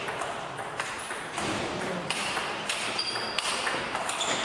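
Table tennis rally: the celluloid ball clicks sharply off the rackets and the table in a quick run of strokes, over the murmur of a sports hall.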